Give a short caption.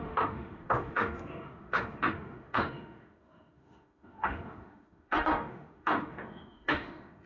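Chalk tapping and scraping on a blackboard as words are written.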